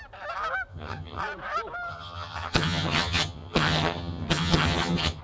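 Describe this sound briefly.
Canada geese honking as a flock comes in, a rapid string of wavering calls.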